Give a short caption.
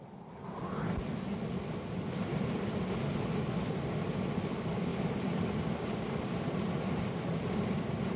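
White water of a mountain stream cascading over boulders: a loud, steady rushing and splashing.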